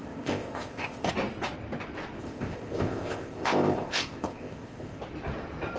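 Train wheels clacking over rail joints and points as the passenger train runs slowly, a quick series of sharp knocks, then two loud metallic bangs close together about three and a half seconds in, over a steady running rumble.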